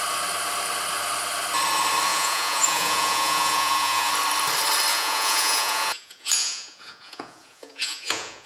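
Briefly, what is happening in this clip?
Bench milling machine's spindle running steadily with a drill bit boring into a workpiece clamped to the table.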